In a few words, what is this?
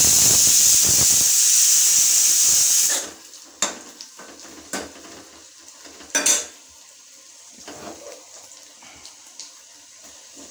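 frying oil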